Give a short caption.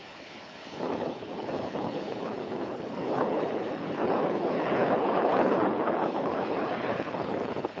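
Airliner's engines going by close at hand as a rushing noise.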